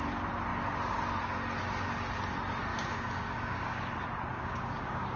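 Steady outdoor noise with a low engine hum running underneath and a few faint clicks.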